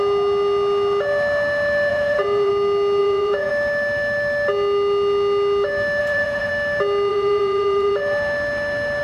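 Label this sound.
level crossing alarm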